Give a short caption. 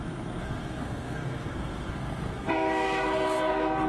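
A diesel locomotive running light, with no cars behind it, rumbles steadily as it approaches.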